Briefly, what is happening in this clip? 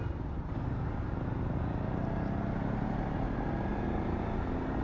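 Motorcycle being ridden along the road: a steady engine note under continuous road noise.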